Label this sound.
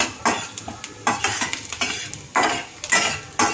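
spatula stirring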